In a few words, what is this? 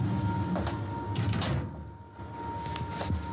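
laser cutter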